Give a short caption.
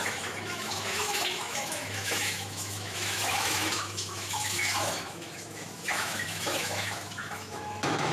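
Wet cotton clothes being dipped, squeezed and worked by hand in a plastic bucket of starch water, with irregular sloshing and splashing.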